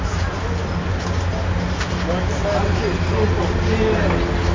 berlin, kottbusser damm: imbiss - the city, the country & me: fried chicken takeaway
people talking at fried chicken takeaway
the city, the country & me: may 9, 2008